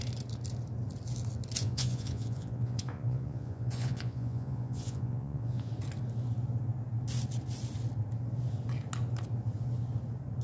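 Dry meringue cookies being picked off parchment paper and set into a glass dish: a string of light clicks and taps, with some rustling of the parchment, over a steady low hum.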